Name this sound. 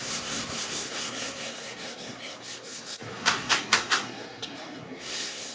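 scouring pad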